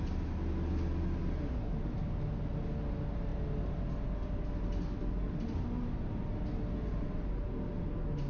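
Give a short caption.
Scania K230UB bus's 9.3-litre five-cylinder Scania DC9 diesel and ZF Ecomat 6HP504C automatic gearbox heard from inside the cabin under way, with a steady low rumble. Its whine drops and climbs again several times as the gearbox changes gear.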